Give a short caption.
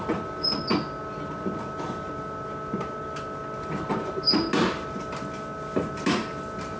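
Scattered knocks and clatter of items and plastic door shelves being handled in an open refrigerator, with a few sharper knocks standing out, over a steady high hum.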